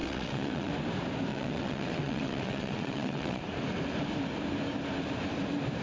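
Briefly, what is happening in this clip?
A freight train of tank wagons rolling past close by: a steady, continuous rumble and clatter of steel wheels on the rails.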